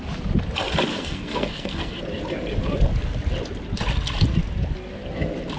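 Wind gusting on the microphone, an uneven low rumble, with water noise and a few light knocks.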